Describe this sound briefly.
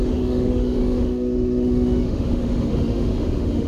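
Honda CBR1000RR inline-four engine holding a steady note at cruising speed under heavy wind noise on the helmet-mounted microphone.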